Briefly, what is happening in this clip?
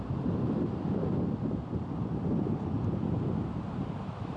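Wind buffeting an outdoor microphone, a rushing, gusting noise.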